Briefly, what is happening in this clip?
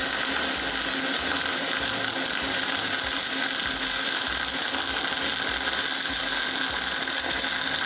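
MIG arc from a spool gun welding quarter-inch aluminum plate under pure argon, burning continuously as one long steady bead with a low hum under the arc noise.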